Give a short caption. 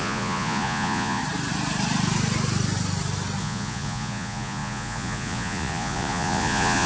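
Road traffic.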